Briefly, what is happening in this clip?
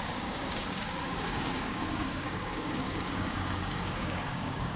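KATO N-gauge model electric train running along the track: its small motor gives a steady high whine over a low hum.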